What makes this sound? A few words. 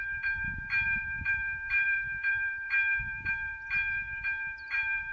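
crossing bell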